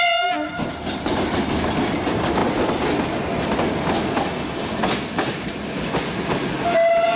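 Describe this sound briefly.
CFR class 65 diesel locomotive hauling a passenger train: a low engine drone.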